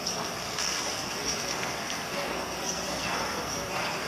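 Four short, high-pitched rising chirps from a small animal, about a second apart, over a steady hiss of outdoor background.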